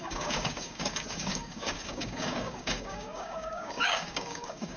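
Domestic fowl calling softly, with low clucking and cooing, and one short, louder call about four seconds in.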